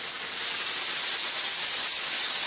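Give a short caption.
Dry ice blaster nozzle blasting compressed air and dry ice pellets at a floor to strip off chewing gum.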